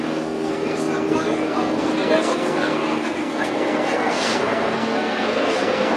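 A vehicle engine running steadily, a low even hum under indistinct voices nearby.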